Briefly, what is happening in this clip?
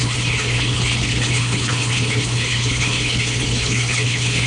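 Water running steadily from a kitchen tap, turned on abruptly, over a steady low appliance hum.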